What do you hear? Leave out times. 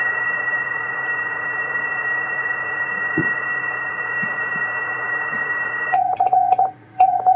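Morse code keyed on an Icom IC-746 transceiver in CW mode: the sidetone's short and long beeps at one steady pitch, in six runs. Between runs the radio switches back to receive, and its hiss returns with a steady high whistle; no station answers.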